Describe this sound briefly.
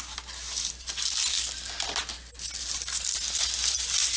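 Foil-wrapped trading card packs crinkling and rustling as they are handled, with quick irregular crackles and rips of wrapper.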